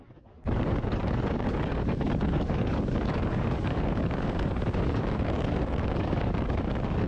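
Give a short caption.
Onboard sound of a stock car racing.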